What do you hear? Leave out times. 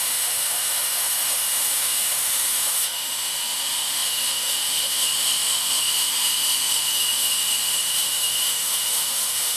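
Sawmill band saw running and ripping a wattle log lengthwise: a loud, steady mechanical noise with a high-pitched whine.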